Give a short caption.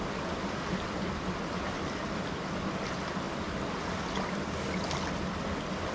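Shallow rocky river rushing steadily over stones.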